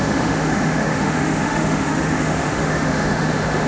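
JCB Fastrac tractor's diesel engine idling steadily, an even hum that does not change.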